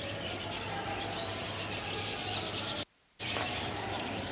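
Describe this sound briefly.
A flock of budgerigars chirping and chattering in many short high calls over a low steady hum.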